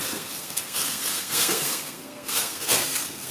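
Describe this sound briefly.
Pig-tailed macaque gnawing kernels off a corn cob.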